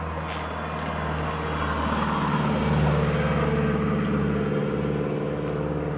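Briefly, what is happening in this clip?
A ratchet wrench clicks in quick, even strokes as a 10 mm battery terminal nut is loosened.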